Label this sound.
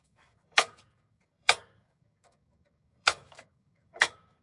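staple gun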